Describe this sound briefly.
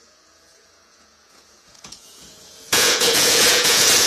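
A string of firecrackers going off in a small room.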